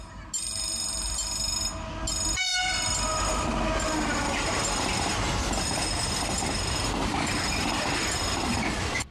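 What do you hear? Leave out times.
Freight locomotive horns sounding in greeting as trains pass.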